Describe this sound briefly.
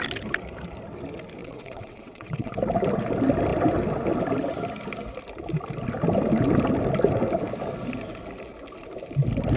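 Scuba diver's regulator exhaust bubbles gurgling underwater.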